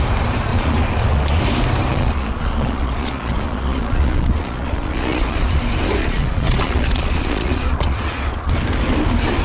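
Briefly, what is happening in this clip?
Wind buffeting the camera microphone over the rumble of a downhill mountain bike's tyres rolling on a dirt trail, with a few sharp clicks and knocks from the bike along the way.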